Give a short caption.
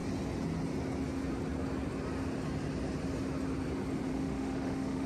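Fire engine running its water pump with a steady low drone, over the even rushing noise of its hose stream spraying water high into the air.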